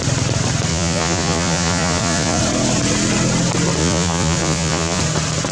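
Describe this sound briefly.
Heavy rain falling steadily on tree leaves, a dense patter of drops.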